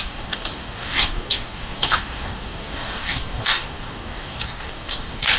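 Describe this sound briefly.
Fingerboard clacking on a desk and a small ledge: irregular sharp clicks as the board is popped, landed and slid.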